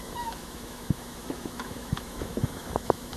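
A house cat gives a short meow right at the start, followed by scattered faint clicks and taps.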